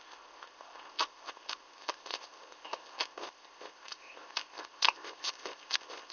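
Close-miked chewing of a mouthful of rice and dal with the lips closed: a run of irregular, sharp wet mouth clicks and smacks, starting about half a second in.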